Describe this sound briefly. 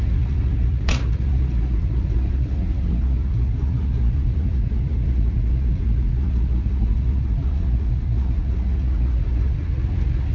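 1957 Plymouth's engine idling: a steady low rumble that holds even throughout.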